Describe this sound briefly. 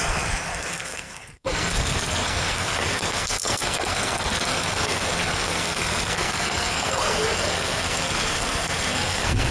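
Steady rush of a shallow stream running over rocks.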